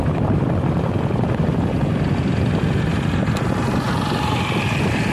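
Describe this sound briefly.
Motorcycle engine running steadily at road speed, with wind buffeting the microphone.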